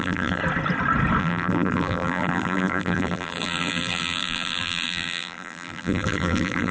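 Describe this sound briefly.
Scuba diver breathing underwater through a regulator.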